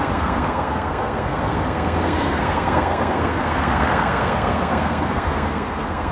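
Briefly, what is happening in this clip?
Steady road traffic with cars passing close by one after another, each swelling and fading.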